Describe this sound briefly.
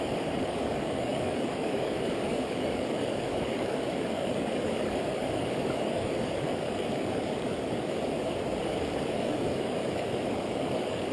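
Rushing water of a rocky river running over riffles: a steady, even rush.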